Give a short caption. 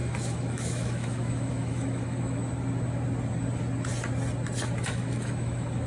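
Steady low mechanical hum of commercial kitchen equipment, with a few faint light clicks and taps.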